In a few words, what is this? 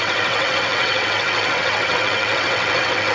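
lathe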